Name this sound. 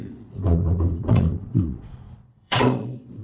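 sledgehammer, telehandler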